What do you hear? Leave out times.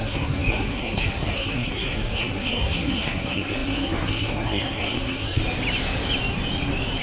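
A group of ducklings peeping faintly and continuously, many quick high peeps overlapping.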